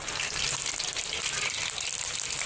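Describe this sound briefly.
Beef koftas deep-frying in hot oil in a karahi: steady sizzling with many small crackles and pops from the bubbling oil.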